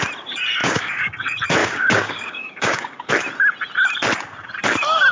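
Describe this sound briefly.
Many ducks calling at once in a dense, continuous chorus of quacks.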